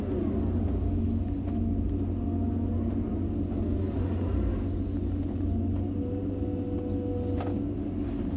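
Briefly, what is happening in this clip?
John Deere 350G excavator's diesel engine running steadily under digging load, heard from inside the cab, with the hydraulics whining and shifting in pitch as the boom and bucket move.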